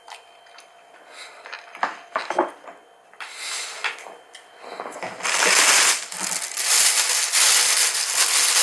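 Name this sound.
food packaging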